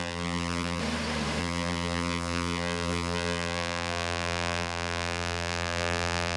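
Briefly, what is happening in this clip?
Diesel engines of a John Deere and a New Holland tractor pulling reversible ploughs through stubble. The engine note is steady but shifts in pitch several times as the load and the distance change, over the rush of wind on the microphone.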